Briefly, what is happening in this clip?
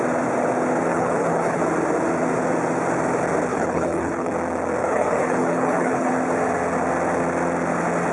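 Bellanca Super Decathlon's four-cylinder Lycoming engine and propeller running under power, heard from inside the cockpit during aerobatic flight. A steady drone whose pitch shifts a little a few times as the plane manoeuvres.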